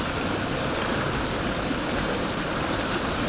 種瓜坑溪, 埔里鎮成功里, Taiwan - Brook
Brook, Standing streams
Puli Township, Nantou County, Taiwan, 19 April 2016, 14:32